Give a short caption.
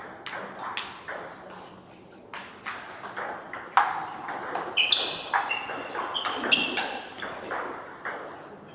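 Table tennis ball clicking off paddles and the table in a rally.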